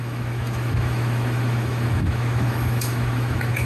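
Steady low hum of a running fan, with a few faint clicks near the end.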